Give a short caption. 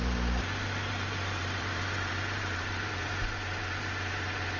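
BMW 135i's N55 turbocharged inline-six idling steadily on its first start after the car was wrecked, running smoothly and sounding healthy.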